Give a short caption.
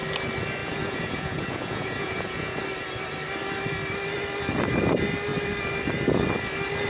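Bhoss Tuono 1000 electric bike's motor whining at a steady pitch while riding, over tyre and road noise.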